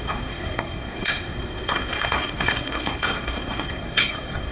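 Metal tongs and a ladle clinking and knocking against a metal pot and a plastic tray as vegetables go into the broth. The clicks are scattered: the loudest comes about a second in with a short metallic ring, several more follow close together, and another ringing clink comes near the end.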